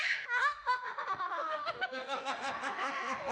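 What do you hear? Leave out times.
Several people laughing at once, children's high giggles and a man's laughter, in quick repeated bursts.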